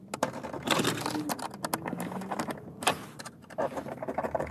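Irregular small clicks and scrapes of a Torx T20 screwdriver turning a screw into the plastic air-vent frame in a car dashboard.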